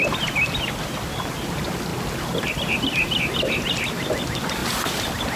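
Birds chirping in quick strings of short, curling high notes, near the start and again about halfway, over a steady low rumble of wind and water around a small boat.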